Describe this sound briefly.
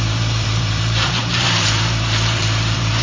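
Huina 1580 metal RC excavator's motors humming steadily, the pitch shifting as functions switch on and off, while the steel bucket digs into rocky soil.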